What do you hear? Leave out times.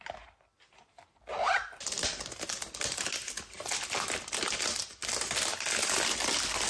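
Unboxing handling noises: scattered quiet rustles and taps of packaging being handled.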